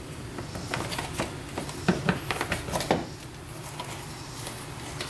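Plastic clicks and knocks as a fog light is worked loose by hand inside a car's front bumper opening, a quick run of them in the middle, over a low steady hum.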